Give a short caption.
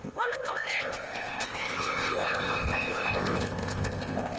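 Battery-powered ride-on toy jeep running.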